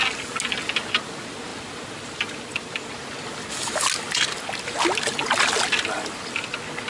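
A hooked fish splashing and thrashing at the water's surface as it is drawn towards a landing net, with a cluster of splashes between about four and a half and six seconds in. Sharp clicks and knocks from the fishing tackle come before it, the loudest a single sharp click about four seconds in.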